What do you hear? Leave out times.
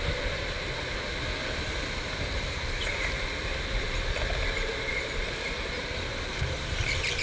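Electric go-kart's motor whining, its pitch rising and falling as the kart speeds up and slows through the corners, over a steady low rumble of the kart on the track.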